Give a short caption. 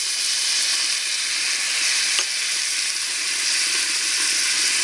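Sliced onion sizzling in hot oil in a tiny stainless-steel saucepan, stirred with a wooden spatula that knocks and scrapes against the pan.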